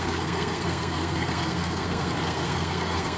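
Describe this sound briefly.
Kubota rice combine harvester's diesel engine running steadily under load as the machine cuts and threshes rice.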